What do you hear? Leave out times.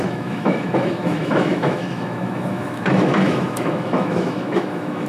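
Running noise inside a JR Kyushu 813 series electric multiple unit, heard from the motor car, as the train rolls into a station: irregular sharp clacks of the wheels over rail joints and pointwork.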